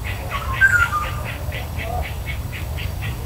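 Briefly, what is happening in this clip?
Wild woodland birds calling.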